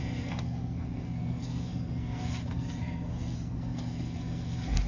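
A steady low electrical hum with a few faint clicks, and one soft thump about four and a half seconds in.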